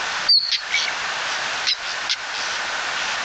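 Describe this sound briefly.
Male stonechat calling.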